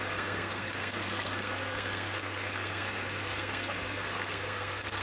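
Freshly boiled water poured from an electric kettle into a pot of vegetables, a steady unbroken stream splashing onto them.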